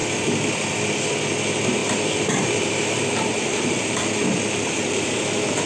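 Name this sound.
boiling pot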